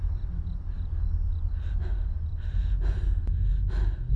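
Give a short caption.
A low rumbling drone that swells louder.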